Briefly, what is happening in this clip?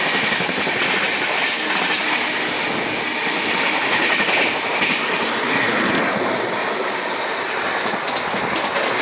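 An Indian Railways express passing close by at speed behind an electric locomotive.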